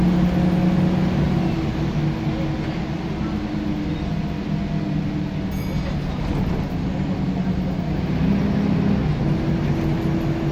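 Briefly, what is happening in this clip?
Scania L94UB bus's diesel engine working hard under load, heard from the back seat inside the cabin. Its note climbs and drops as the bus accelerates and changes gear, with a few brief rushes of noise.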